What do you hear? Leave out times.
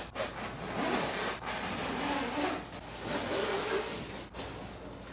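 Plastic sheeting and fiberglass cloth rustle and rub as they are handled and smoothed by hand over a plywood panel, with a steady low hum underneath.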